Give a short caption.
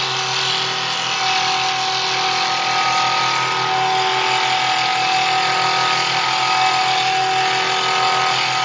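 Scroll saw running, its blade stroking rapidly up and down as it cuts a wooden board, cutting with a blade that the maker found to be dull on this first petal.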